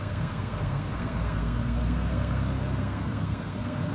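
Low rumble of a passing road vehicle, swelling about one and a half seconds in and easing off near the end.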